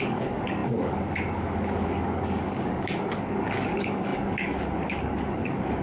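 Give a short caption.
A person eating rice by hand from its paper wrapping: scattered short chewing smacks and rustles of the wrap, about ten in all, over a steady background hum.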